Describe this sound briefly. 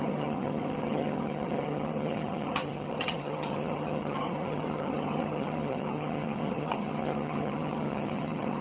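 Scania DC09 five-cylinder diesel of a Scania K280UB city bus running steadily, heard from inside the bus.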